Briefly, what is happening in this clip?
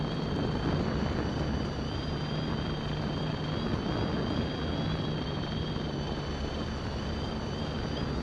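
Quadcopter's electric motors and propellers heard from a camera on the craft itself: a steady high whine over a dense rush of propeller wash and air noise.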